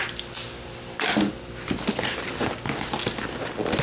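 A taped cardboard box being torn open: a few sharp rips and snaps of packing tape and flaps in the first second and a half, then quieter rustling and clicking as the packing inside is handled, with another sharp snap near the end.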